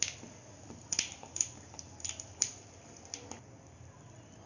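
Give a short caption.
Hot ghee tempering of cumin seeds and a dried red chilli crackling with scattered pops in a small steel ladle.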